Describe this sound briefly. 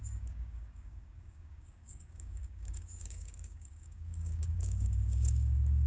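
Homemade paraffin-wax and pencil-shaving fire puck burning with a small flame, giving faint scratchy crackles and ticks.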